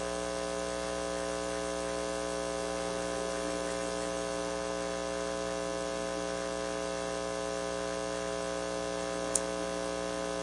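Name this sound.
mains hum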